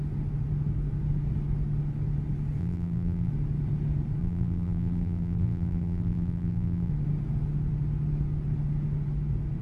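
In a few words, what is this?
car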